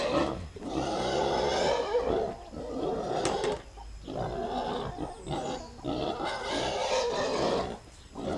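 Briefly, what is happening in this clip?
Donkey braying.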